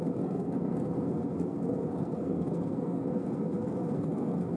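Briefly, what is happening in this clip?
Steady in-flight cabin noise of an Airbus A321-212, heard from a window seat over the wing: the low, even rumble of its CFM56 turbofan engines mixed with the rush of air past the fuselage, unchanging throughout.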